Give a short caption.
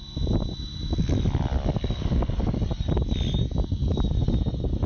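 Align T-Rex 700E electric radio-controlled helicopter in flight: its rotor blades chop and swish over a steady high whine from the motor and drive, and the sound swells and fades several times as the helicopter moves closer and farther away.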